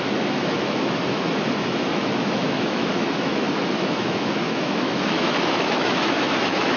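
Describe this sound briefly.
Steady rush of running water.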